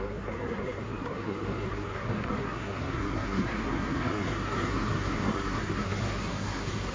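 HST diesel train running past: the Class 43 power car's engine drone grows as it draws level about three and a half seconds in. It gives way to the rumble and high hiss of the Mark 3 coaches' wheels on the rails near the end.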